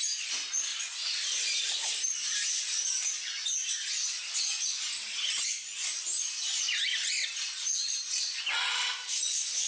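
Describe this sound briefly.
Many caged small pet birds chirping and twittering at once in a continuous busy chorus.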